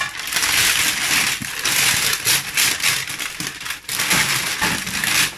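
Baking paper crinkling and rustling as it is gathered up around a batch of small baked rolls and lifted off a metal baking tray, with sharper crackles here and there. It starts a moment after a short quiet at the beginning.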